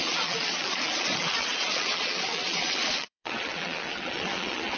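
Muddy floodwater flowing fast, a steady rushing hiss of moving water. It cuts out for a moment about three seconds in.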